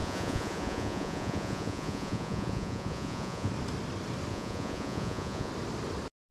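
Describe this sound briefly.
Ocean surf surging and breaking against a rock ledge.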